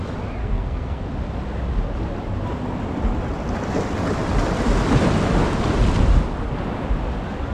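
Ocean surf on a beach: a steady wash of waves, with one wave rushing in louder about halfway through and falling away abruptly toward the end. A low rumble of wind on the microphone runs underneath.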